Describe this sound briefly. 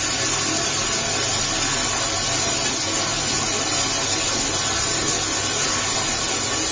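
Steady hiss of running water.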